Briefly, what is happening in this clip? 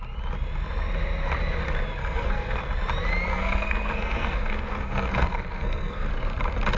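Radio-controlled car running with a GoPro mounted on it: a loud, continuous rattling rush from the chassis and wheels.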